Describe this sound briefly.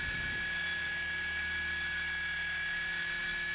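Electric RC helicopter's motor and gears whining steadily over the rotor noise, heard from a camera on its frame, with wind rumbling against the microphone. The whine dips and rises slightly in pitch a few times as it manoeuvres.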